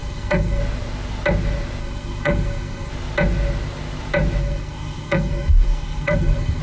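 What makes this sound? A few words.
ticking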